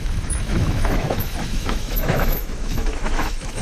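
Mountain bike descending a rough singletrack: steady wind rush on the microphone with tyres rolling over rock and dirt and frequent short rattles and knocks from the bike as it hits bumps.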